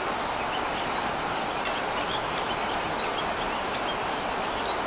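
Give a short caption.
Outdoor ambience.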